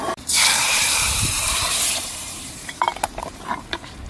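A hiss lasting under two seconds, starting about half a second in, as the steel plate comes off a clay pot of dal just tempered with hot oil and spices; then a steel ladle stirs the dal, clinking sharply against the pot several times.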